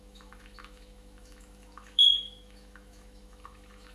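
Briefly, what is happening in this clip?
Hot water poured in a thin stream from a gooseneck kettle onto coffee grounds in a V60 dripper, with small dripping and crackling sounds as the bed wets.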